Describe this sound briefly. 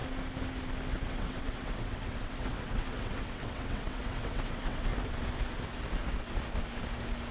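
Motorcycle engine at a steady motorway cruise.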